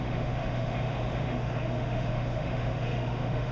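Steady electric hum of reef aquarium equipment, such as the circulation and return pumps, with an even low hiss of moving water.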